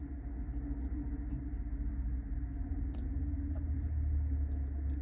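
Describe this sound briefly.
Small metal parts of a Uni Kuru Toga mechanical pencil being handled and fitted together: faint scattered clicks and taps.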